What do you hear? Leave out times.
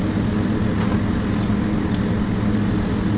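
Steady low machine hum, even and unchanging.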